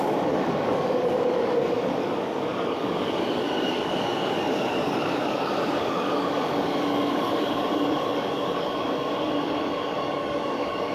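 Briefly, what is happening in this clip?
Madrid Metro Serie 8400 electric trains running through the station: a loud rolling rumble of wheels on rail.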